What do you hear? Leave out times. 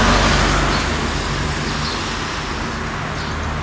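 Outdoor background noise.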